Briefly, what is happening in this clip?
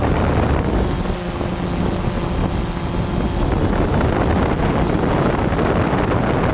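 Quadcopter drone's electric motors and propellers running in flight: a steady hum of several tones under a loud rush of wind on the onboard microphone.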